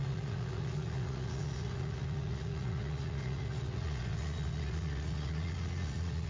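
A car's engine running while it drives, a steady low drone. Its note changes abruptly about three and a half seconds in.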